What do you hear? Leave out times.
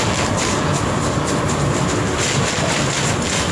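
Hands pressing potting soil into a black plastic polybag: faint rustling and gritty scraping.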